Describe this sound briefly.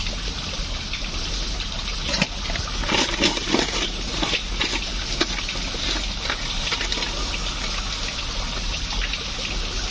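Steady rush of river water, with scattered small clicks and crackles from a twig campfire being lit and fed.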